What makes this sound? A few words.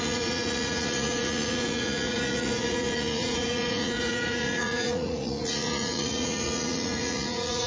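woodworking machine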